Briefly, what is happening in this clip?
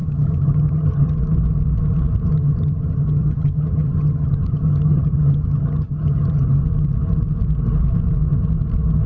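Wind rushing over an action camera's microphone on a road bike at about 40 km/h, with road noise from the wet tarmac: a loud, steady rumble with a faint steady hum above it.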